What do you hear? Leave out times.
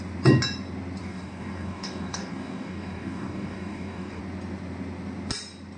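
Sharp metal clanks and knocks from a casting ladle and tongs striking metal, about seven in all.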